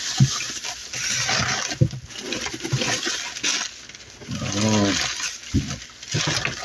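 Packing material rustling and crinkling as it is pulled out of a cardboard box by hand, with a brief murmured voice a little past halfway.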